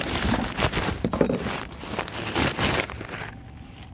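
Handling noise on a phone's microphone: fingers rubbing and knocking on the phone give a dense crackling rustle with sharp clicks, which stops about three and a half seconds in.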